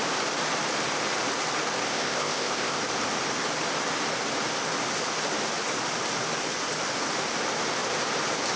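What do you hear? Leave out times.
Steady rain falling on wet pavement: an even, unbroken hiss.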